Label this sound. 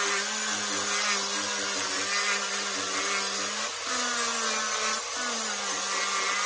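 angle grinder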